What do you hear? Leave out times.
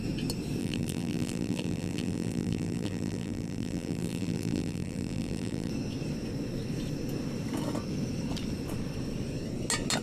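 Camp cookware and utensils clinking and knocking during breakfast preparation.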